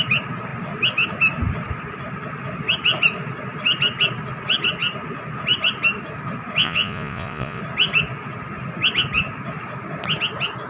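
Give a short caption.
A bird chirping.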